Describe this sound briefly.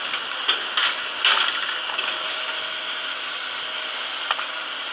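Platter (button) ski-lift station machinery running with a steady hum, with frequent sharp clicks and clatters.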